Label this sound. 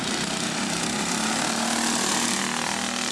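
go-kart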